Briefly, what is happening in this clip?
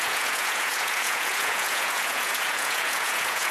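A large crowd applauding steadily.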